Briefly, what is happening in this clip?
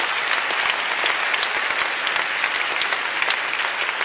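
An audience in a large hall applauding loudly, many hands clapping at once. It swells up just as it begins and carries on steadily throughout.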